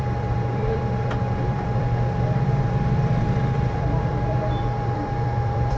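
Steady low machine hum with a constant thin tone above it, and a single faint click about a second in.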